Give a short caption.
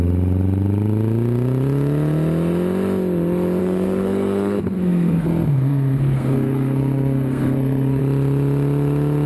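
2010 Mazdaspeed3's turbocharged 2.3-litre four-cylinder through a 3-inch X-Force turbo-back exhaust with a single high-flow cat, pulling up through the revs under acceleration. The pitch drops sharply at a couple of gear changes and falls away slowly off the throttle in between.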